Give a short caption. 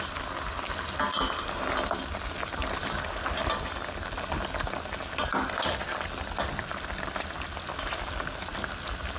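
Chicken adobo simmering and sizzling in its sauce in a stainless steel pan, with a black cooking spoon clicking and knocking against the pan at irregular intervals as the pieces are turned.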